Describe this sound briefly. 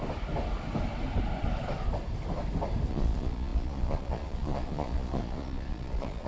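Sydney Trains Waratah double-deck electric train pulling out and running past.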